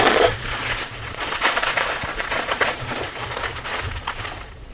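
Hands rummaging through a box of vintage costume jewelry brooches: a loud rustle at the start, then scattered lighter rustling and small clicks that die away near the end.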